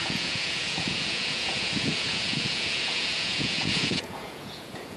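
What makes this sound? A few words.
bird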